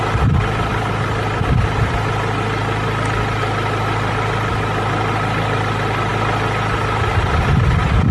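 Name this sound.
car engine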